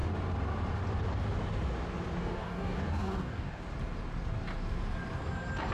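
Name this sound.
rumble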